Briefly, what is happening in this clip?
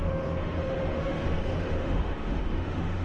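Boeing 767-300ER twin jet engines running at low power as the airliner taxis, a steady rumble and whine.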